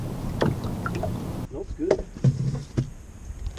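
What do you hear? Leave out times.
Water lapping against the hull of a small skiff drifting with its motor off.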